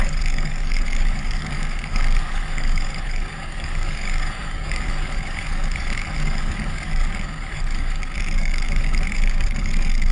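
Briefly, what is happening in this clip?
SUV driving through snow, heard from a camera mounted on the outside of the car: steady wind and tyre rush with the engine's hum underneath.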